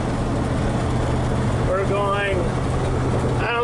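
Steady in-cab drone of a 1941 Ford pickup with a 350 cubic-inch V8 and automatic transmission, mixed with road noise while cruising at about 50 mph.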